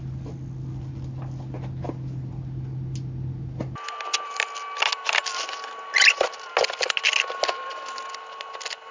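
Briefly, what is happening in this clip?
Clicks, scrapes and rattles of hands working at a melted power-cord plug, pulled at with gloves and pried at with a multitool, over a steady low hum.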